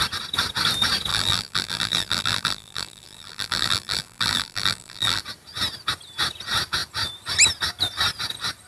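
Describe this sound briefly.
Outdoor bird and insect sounds.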